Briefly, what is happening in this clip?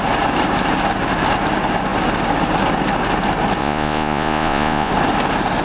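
Motorised rice thresher running steadily under load, its engine and threshing drum turning as rice stalks go through. The noise is loud and even, with no change in speed.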